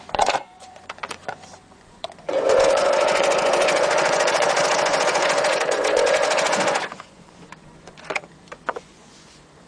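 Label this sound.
sewing machine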